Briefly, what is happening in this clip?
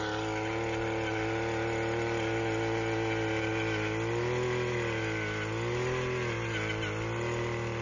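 Harbor Freight Predator gas auger's two-stroke engine running at throttle as its 6-inch bit drills a post hole in soil, the pitch sagging a little a few times as the bit takes load.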